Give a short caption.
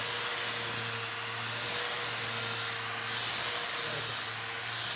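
Electric angle grinder running steadily with a 1500-grit dry resin diamond polishing pad pressed on a marble floor: a steady motor whine whose pitch wavers slightly, over the hiss of the pad rubbing dry on the stone.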